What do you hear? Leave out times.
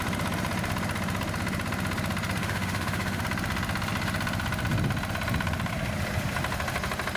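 Yanmar TF85 single-cylinder diesel engine of a Quick G1000 two-wheel hand tractor running steadily under load while it tills a flooded rice paddy.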